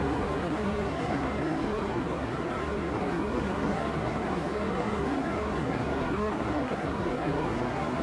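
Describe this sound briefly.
A car ferry's machinery running heard on deck: a steady, even drone with a low hum that does not change.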